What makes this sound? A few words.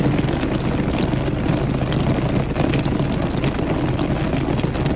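car interior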